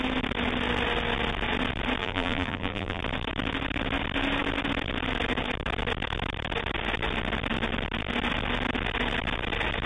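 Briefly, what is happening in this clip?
Sportbike engine running at track speed under loud rushing wind noise.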